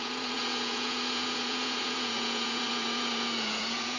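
Cordless drill driving a screw into a pine board, its motor running with a steady whine. The pitch sags for a moment under load near the end, then the drill stops suddenly.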